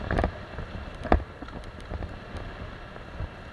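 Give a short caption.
A mountain bike going fast down a dirt singletrack trail. Wind buffets the helmet or bike camera's microphone and the tyres rumble over the dirt, with sharp knocks and rattles from the bike hitting bumps.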